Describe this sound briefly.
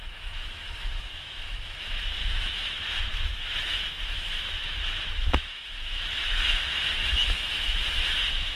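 Mountain bike descending a rough dirt downhill trail, heard from the rider's camera: heavy wind buffeting on the microphone with a steady high-pitched rattle from the moving bike, and a few sharp knocks as it hits bumps.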